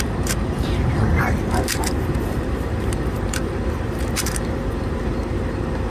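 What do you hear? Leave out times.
Plastic 3x3 Rubik's cube being turned quickly by hand, its layers making irregular sharp clicks and clacks, over a steady low background rumble.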